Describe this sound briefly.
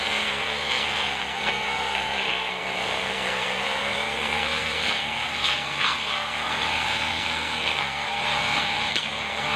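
Backpack brush cutter engine running at working speed, its pitch wavering up and down as the cutting head swings through grass and weeds. Scattered sharp ticks come from the head striking the growth.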